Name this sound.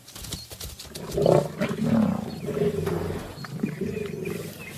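lion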